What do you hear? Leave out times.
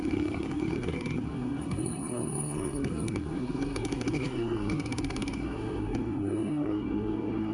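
Motorcycle engine running while riding along, its pitch rising and falling as the speed changes.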